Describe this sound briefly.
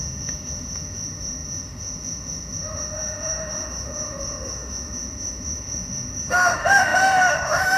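Insects chirring steadily in a high-pitched, rapidly pulsing drone.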